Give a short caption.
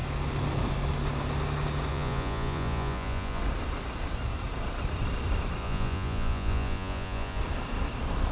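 BMW G 310 GS single-cylinder engine running at a steady cruising pitch on a gravel road, mixed with wind and tyre rumble.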